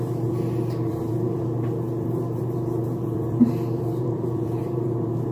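Steady low mechanical hum in the room, with one short faint blip a little over three and a half seconds in.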